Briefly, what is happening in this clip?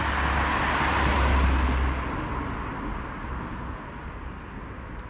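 Two cars passing along the street.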